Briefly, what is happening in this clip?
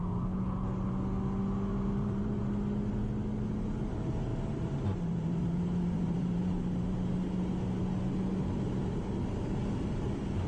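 Seat Leon Cupra 290's turbocharged 2.0-litre four-cylinder under hard acceleration, heard inside the cabin over steady wind and tyre noise. The engine note climbs slowly through the gears.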